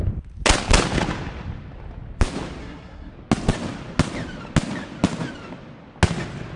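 Italian aerial firework shell, a "scala 5" titanium salute ladder with dahlia, bursting as a run of about nine sharp loud reports at uneven gaps, each dying away in a trailing echo. The loudest two bangs come about a second in.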